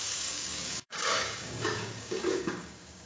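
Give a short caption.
Chopped lobia (long beans) sizzling in hot mustard oil in a kadhai as they are stirred with a spatula.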